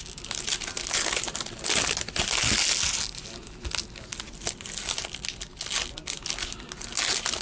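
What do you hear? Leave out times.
Foil wrappers of 2017-18 Donruss Basketball card packs being torn open and crinkled by hand, in repeated irregular bursts of crackling with sharp snaps.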